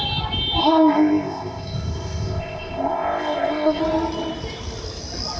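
Train horn sounding twice: a blast about a second in and a longer one near the middle, over a steady low rumble.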